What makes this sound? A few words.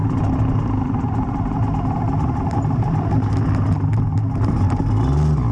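motorcycle engine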